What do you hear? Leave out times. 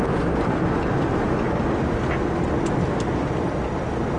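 Road and engine noise from inside a moving car.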